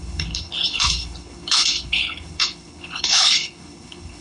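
Cardboard and paper wrapper of a refrigerated cinnamon roll dough can being torn and peeled off by hand: a string of short crackling rips and crinkles.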